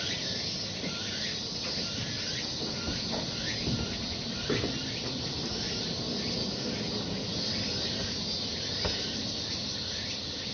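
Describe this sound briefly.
Steady high-pitched drone of a summer cicada chorus in the surrounding forest, with a few short knocks scattered through.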